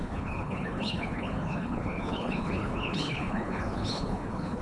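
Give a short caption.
Small birds chirping in short whistled calls over a steady low hum and hiss.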